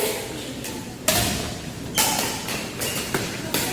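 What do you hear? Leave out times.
Badminton rackets striking a shuttlecock back and forth in a doubles rally.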